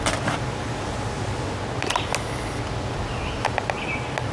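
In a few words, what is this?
ambience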